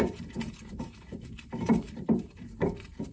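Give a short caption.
Metal clinks, knocks and handling noise as a Brembo caliper from a Hyundai Genesis Coupe is fitted over the brake rotor onto a Civic's steering knuckle.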